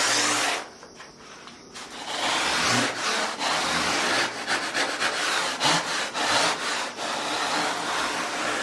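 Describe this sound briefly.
Surform rasp shaving the edge of a rigid polyurethane foam surfboard blank in repeated scraping strokes, trimming the outline to width.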